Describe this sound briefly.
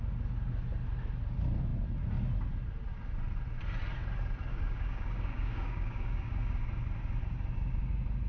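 Car driving slowly along a street: steady low engine and road rumble.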